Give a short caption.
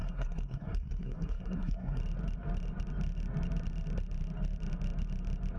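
Wind buffeting the microphone of a camera riding on a moving bicycle: a steady, loud low rumble.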